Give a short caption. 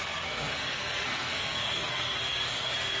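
Steady hiss of background noise, even and unchanging, with a faint high tone in it; no distinct clicks or knocks.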